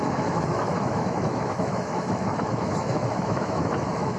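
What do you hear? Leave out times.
Passenger express train running at high speed, heard from a coach window: a steady rumble of wheels on rails and rushing air, with a few faint clicks over rail joints.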